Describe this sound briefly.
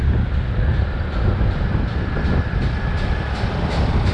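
Road and traffic noise from a moving scooter, with wind rushing over the microphone.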